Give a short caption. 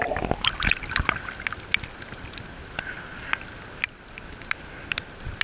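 Seawater sloshing and splashing against an action camera's waterproof housing as it bobs at the surface.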